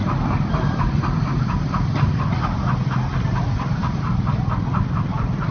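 Steam-hauled passenger train rolling past: a steady low rumble of wheels on the track with a rapid, even clicking.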